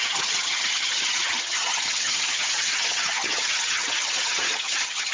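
A stream of water pouring steadily from a spout and splashing onto wet ground, broken up by hands rinsing raw meat under the flow.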